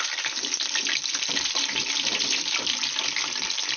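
Potato pakoras in buckwheat-flour batter deep-frying in hot oil in an aluminium kadai: a steady sizzle with constant fine crackling as the pakoras are turned over with a slotted metal spoon.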